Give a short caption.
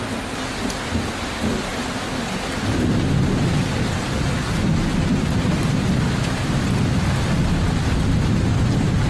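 Heavy tropical rain pouring down on a road.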